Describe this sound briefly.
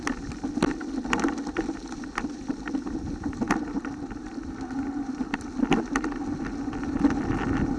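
Mountain bike riding noise from an on-board camera: wind on the microphone and tyres rolling over dry leaf litter, with short clicks and rattles from the bike over bumps.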